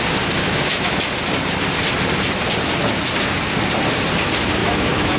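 Steady noise of a demolition-waste recycling line, with crushed rubble riding on conveyor belts and a continuous patter of small clicks like gravel rattling.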